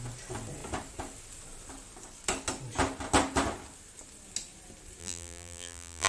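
Egg and vegetables sizzling steadily in a nonstick frying pan while a spatula scrapes and knocks against the pan: a quick cluster of knocks about two to three seconds in, a few single ones after, and a sharper knock near the end.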